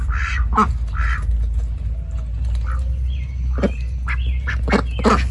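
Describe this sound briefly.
A flock of domestic ducks quacking in many short, rapid calls while they feed.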